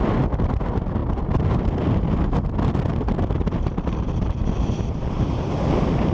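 Wind noise from the airflow of paragliding flight buffeting the camera microphone: a steady, loud low rumble.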